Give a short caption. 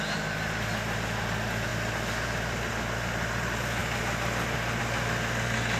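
Yanmar combine harvester's diesel engine running steadily at idle.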